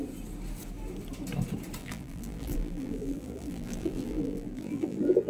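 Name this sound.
pigeon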